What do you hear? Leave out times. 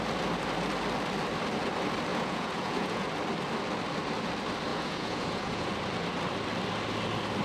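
Steady rain falling on a car's windshield and roof, heard from inside the cabin.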